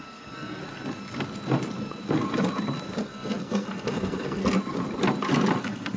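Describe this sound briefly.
Electric-motor-driven ride-on backyard train running slowly, its drive whirring steadily while the wheels click over rail joints and the points of switch tracks.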